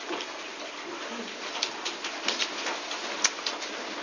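Papers being handled and people moving about a meeting room: scattered light rustles and small clicks over a faint steady hiss, busiest in the second half.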